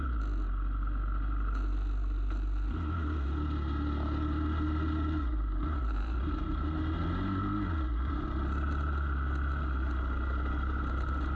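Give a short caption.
Pit bike engines running on a track, with the revs rising and falling a few times over a heavy, steady low rumble.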